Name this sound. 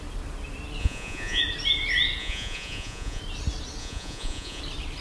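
bird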